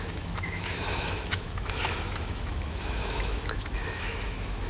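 A tiny kitten suckling milk from a syringe held to its mouth: faint, scattered small wet clicks and smacks over a low steady hum.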